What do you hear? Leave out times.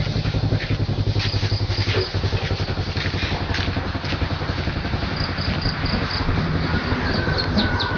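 An engine running steadily with a low, even throb that does not rev up or down.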